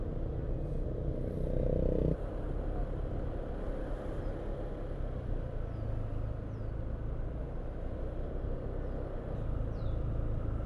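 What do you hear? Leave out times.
Steady engine and road noise of a vehicle driving slowly through town, heard from on board, with most of the sound a low rumble.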